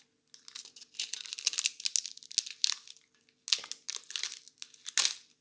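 Thin plastic zip bag crinkling in short bursts as it is handled and squeezed in the jaws of a handheld mini heat sealer. A faint steady hum runs underneath.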